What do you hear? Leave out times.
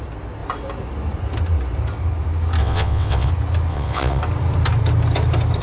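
Scattered sharp plastic clicks and knocks as an HP inkjet ink cartridge is handled and fitted back into the printer's cartridge bay, over a steady low hum.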